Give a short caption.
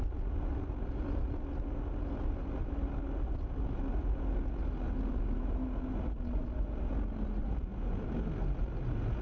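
Car road noise heard from inside the car: a steady drone of tyres and engine at cruising speed.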